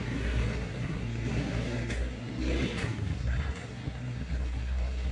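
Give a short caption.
Low, steady rumble of a vehicle engine.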